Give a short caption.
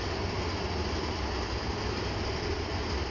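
Mine-train roller coaster cars running along the track, heard from on board: a steady, loud rumble and rattle of the wheels and cars.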